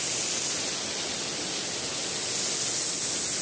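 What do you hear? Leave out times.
Heavy rain pouring steadily onto dense garden foliage, a loud, even hiss.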